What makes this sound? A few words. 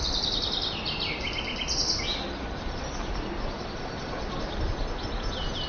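bird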